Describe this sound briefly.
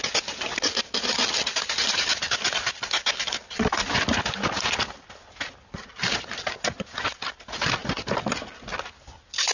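Wrapping paper crinkling and rustling as it is handled and folded around a toy box, in an irregular stream of crackles with a few louder sharp crackles.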